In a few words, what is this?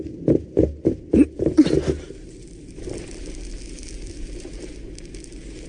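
footsteps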